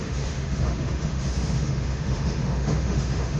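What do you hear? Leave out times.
Passenger train running along the track, heard from inside the carriage: a steady low rumble with scattered clicks and knocks.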